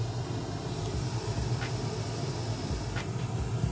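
Pink noise playing steadily through studio monitors as a test signal for measuring the room's response, with a couple of faint clicks.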